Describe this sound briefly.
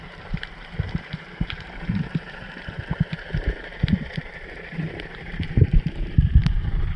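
Muffled underwater sound through a diving camera's housing: water moving and gurgling, with a steady low rumble and many irregular knocks and thumps.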